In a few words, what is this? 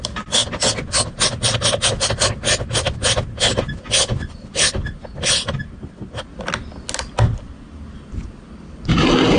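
ratchet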